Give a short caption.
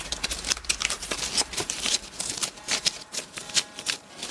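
Glitter slime being squeezed and kneaded by rubber-gloved hands in a plastic tub, giving rapid, irregular sticky crackles and squelches.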